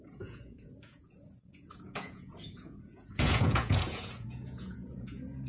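Forks clinking and scraping on plates as two people eat noodles, with one loud clatter like something crashing about three and a half seconds in.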